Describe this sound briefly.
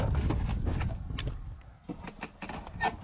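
Handling sounds of an RV water heater being worked loose from the trailer wall.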